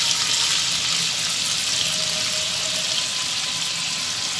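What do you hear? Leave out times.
Marinated chicken breast strips frying in hot oil and butter.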